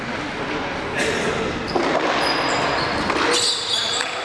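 Basketball game play on a hardwood gym floor: the ball bouncing, with short high squeaks of sneakers on the floor in the second half, all echoing in the hall.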